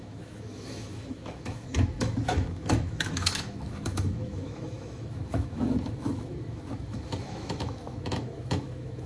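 Hands working wallpaper in behind the pipes under a pedestal sink: irregular light clicks and taps, thickest from about one and a half seconds in to near the end.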